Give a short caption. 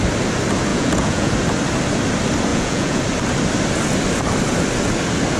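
Steady loud rush of white water pouring over a river weir and churning in the foam pile below.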